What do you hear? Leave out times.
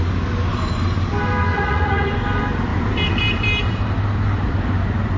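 Busy street traffic with engines running, broken by several vehicle horn toots.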